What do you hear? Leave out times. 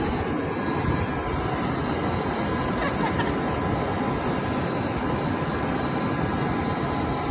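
Steady jet-turbine noise on the airport apron, with a faint high whine held at a constant pitch, and wind rumbling on the microphone.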